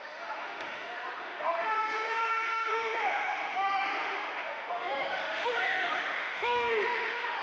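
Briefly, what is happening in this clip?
Basketball bouncing on an indoor gym floor during play, among overlapping shouts and chatter from players and spectators that echo in the large hall.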